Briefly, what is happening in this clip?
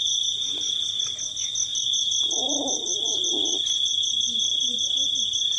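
Night crickets trilling steadily.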